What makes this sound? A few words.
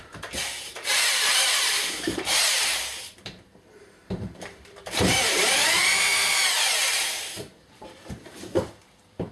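drill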